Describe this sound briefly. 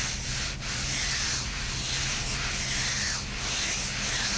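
Hands rubbing and stroking over bare skin on a person's back during a massage, a soft swishing hiss that swells and fades in a steady rhythm of strokes.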